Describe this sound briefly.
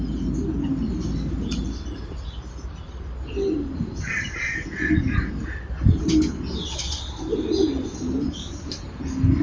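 Doves cooing, short low coos repeating on and off.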